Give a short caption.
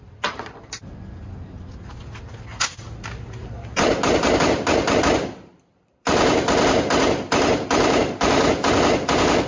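POF CW39 rifle firing fully automatic: a short burst.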